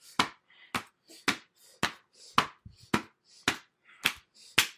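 Steady rhythmic smacks, about two a second, of hand-held children's books being banged together.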